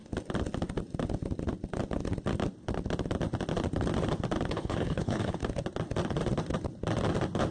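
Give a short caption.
Fireworks going off at close range.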